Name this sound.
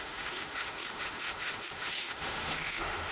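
scissors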